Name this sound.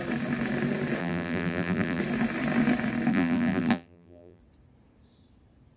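milk frother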